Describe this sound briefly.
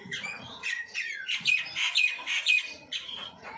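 Common myna calling.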